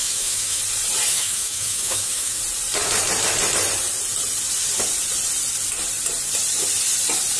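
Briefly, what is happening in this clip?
A grated mixture frying in oil in a wok, sizzling steadily while a spatula stirs and scrapes it around the pan, with two louder, longer scrapes.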